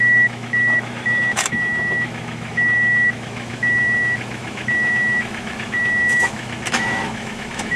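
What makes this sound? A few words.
car chime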